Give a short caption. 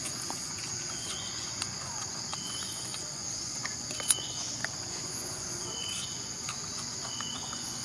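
Steady insect chorus buzzing at a high pitch.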